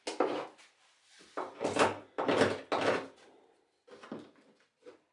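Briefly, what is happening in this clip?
Plywood shipping crate being handled and unpacked.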